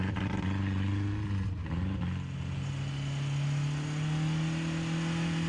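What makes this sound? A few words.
car engine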